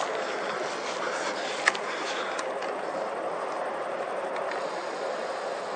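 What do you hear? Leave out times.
Steady, even outdoor background noise.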